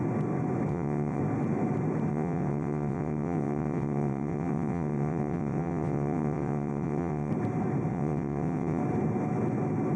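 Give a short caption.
Steady cabin noise of a Boeing 777-200 climbing after takeoff, heard from a window seat over the wing: the drone of its GE90 engines and the rush of airflow, with a thin steady tone above.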